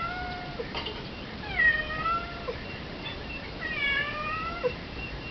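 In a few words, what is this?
cat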